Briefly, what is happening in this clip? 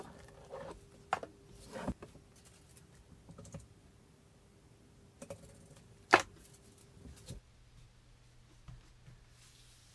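Homemade glue pressure roller being rolled back and forth under hand pressure over a sheet-zinc countertop, spreading glue beneath the zinc, with a run of small clicks, knocks and rattles.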